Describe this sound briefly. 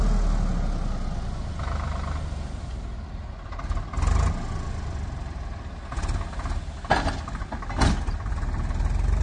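Heavy diesel machinery engine running.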